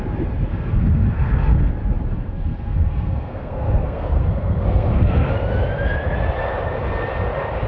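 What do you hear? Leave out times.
Boeing 737-800's CFM56-7B turbofan engines whistling at low thrust on the runway.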